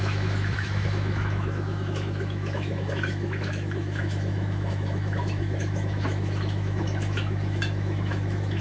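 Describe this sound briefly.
Small aquarium's equipment running: a steady low electrical hum under trickling, dripping water with many small ticks and pops.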